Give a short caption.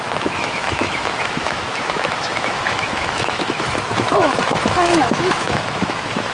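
Steady rain falling, an even hiss with scattered sharp ticks of drops through it.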